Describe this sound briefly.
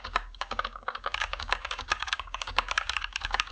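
A stock Anne Pro 2 60% mechanical keyboard with Gateron Red linear switches and PBT keycaps, typed on fast and continuously: a dense run of keystrokes.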